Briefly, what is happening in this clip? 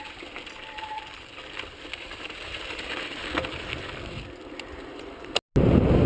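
Mountain bike rolling along a paved path, heard from a camera on the handlebars.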